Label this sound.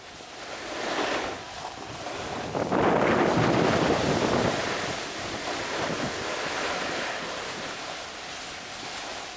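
wind noise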